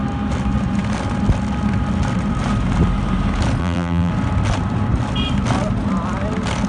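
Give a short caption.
A vehicle runs steadily while moving along a road: a constant low drone with a faint steady whine above it, broken by occasional light clicks and rattles.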